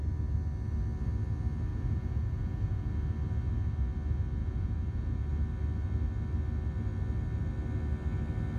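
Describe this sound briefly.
Boeing 737-700's CFM56-7B jet engines and airflow heard inside the cabin during the climb after takeoff: a steady deep rumble with several steady whining tones above it.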